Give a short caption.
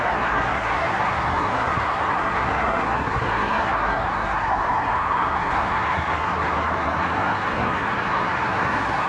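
Airliner turbofan engines running as a steady roar of noise, with an uneven low rumble from wind on the microphone.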